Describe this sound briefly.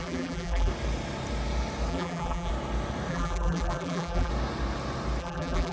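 Wind buffeting the microphone in irregular deep gusts, over a steady outdoor hiss.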